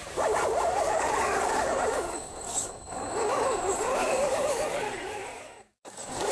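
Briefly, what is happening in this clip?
Electric motor and gears of a scale RC crawler whining, the pitch rising and falling with the throttle as it crawls over rough ground.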